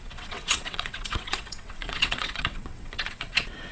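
Typing on a computer keyboard: an irregular run of faint key clicks.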